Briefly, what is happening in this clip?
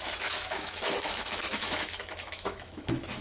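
Crinkling and rustling of plastic wrap and foil trading-card packs as sealed card boxes are unwrapped and opened by hand, with three sharp knocks as packs or boxes are set down on the table.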